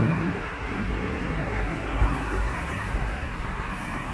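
Road traffic: cars driving past on a city street, a steady low engine and tyre rumble.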